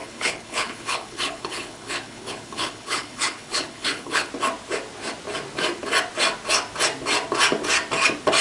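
A Celestron visual back being screwed by hand onto the threaded rear of an f/6.3 focal reducer, giving a short rasp with each twist. The rasps come about three a second and grow a little louder near the end.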